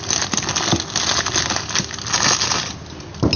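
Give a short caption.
Plastic packaging crinkling and rustling with small clicks as large electrolytic capacitors are handled.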